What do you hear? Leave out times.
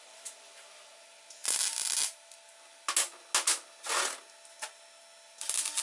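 MIG welder striking short welds on steel box-section tubing.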